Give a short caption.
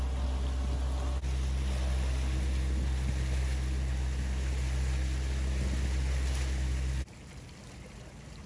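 Steady low hum of a boat's diesel engine, several pitched tones held without change.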